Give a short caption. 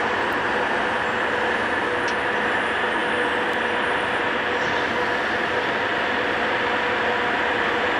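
Siemens Vectron electric locomotive drawing a passenger train slowly into a station: steady rolling noise with a steady whine, growing gradually louder as it nears.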